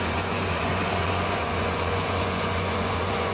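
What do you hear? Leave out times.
PMC self-propelled pea viners running while harvesting: a steady machine drone with a hum of engine tones. The sound changes suddenly several times, as the shots change.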